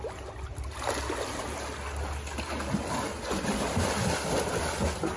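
Pool water splashing and churning as a child swims and kicks along an above-ground pool, starting about a second in.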